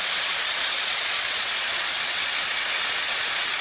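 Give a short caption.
Steady high hiss of air at a double-head laser cutting machine.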